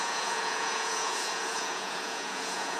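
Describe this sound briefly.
Bombardier Challenger 604 business jet arriving, its twin General Electric CF34 turbofans running loud and steady: a broad jet roar with a low steady hum and a high fan whine.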